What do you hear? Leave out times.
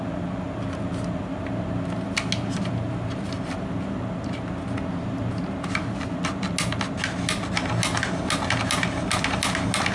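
Kodak KB-10 35mm film camera being rewound by hand.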